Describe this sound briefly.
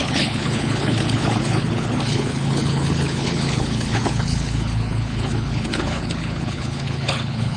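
Hard plastic wheels of a child's tricycle and a towed toy ride-on car rolling over asphalt, a steady rumble with occasional light ticks.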